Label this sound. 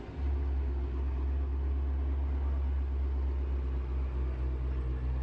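car engine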